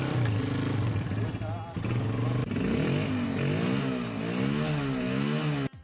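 Honda motorcycle's single-cylinder engine, just kick-started, running steadily. From about two and a half seconds in it is revved up and down again and again, and the sound cuts off suddenly near the end.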